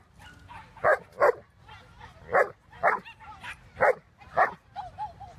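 A dog barking in short, sharp barks, about eight of them at uneven intervals, with a brief wavering whine a little after four and a half seconds in.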